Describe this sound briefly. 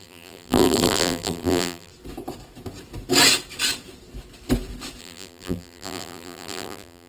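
Plastic pipe and a fabric hammock being handled on a wooden workbench: irregular knocks, clatter and rubbing, with several louder clatters.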